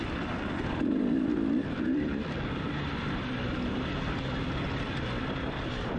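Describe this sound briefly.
Dirt bike engine running under load through a hare scramble course.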